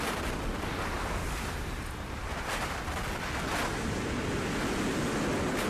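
Wind buffeting the microphone over waves breaking on a pebble beach: a loud, continuous rush with a heavy low rumble, swelling briefly a few times.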